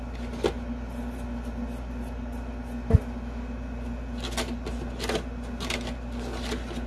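Art supplies handled on a tabletop: a light click about half a second in, a sharper knock a few seconds later, then a run of light clicks and scrapes near the end, over a steady low hum.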